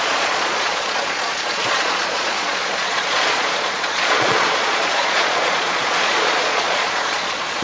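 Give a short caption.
Steady rush and sloshing of pool water, with splashes now and then as a polar bear pushes and wrestles a floating blue plastic drum in the water.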